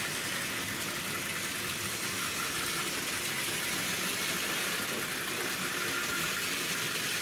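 Hornby Dublo Co-Co diesel model locomotive running on three-rail track with a rake of wagons: steady whirr of its ring-field motor and clatter of wheels on the rails, growing a little louder near the end.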